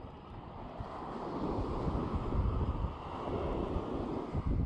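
Surf washing onto the beach, swelling from about a second in, with wind buffeting the microphone.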